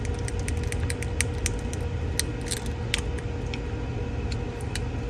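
Thin metal pry blade scraping and levering broken iPhone 12 Pro Max back glass off the frame: faint, irregular small clicks and ticks of glass pieces cracking and snapping loose.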